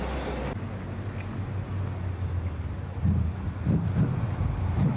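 Mercedes-AMG E63 S twin-turbo V8 running through a catless SuperSprint exhaust: a steady low rumble, then from about halfway a run of uneven, louder low pulses as the engine is worked.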